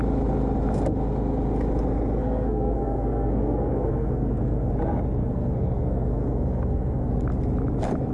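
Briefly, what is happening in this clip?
Small engine running steadily at an unchanging speed, with a low hum.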